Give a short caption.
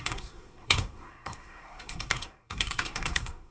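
Typing on a computer keyboard.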